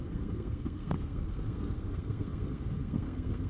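Heavy rain falling on a city street, with a low rumble of wind buffeting the microphone. A single sharp tick comes a little over half a second in.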